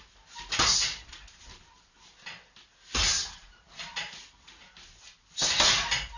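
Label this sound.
punching bag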